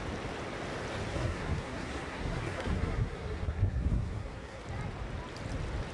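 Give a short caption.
Wind buffeting the microphone in uneven gusts over the steady rush of a fast, choppy river.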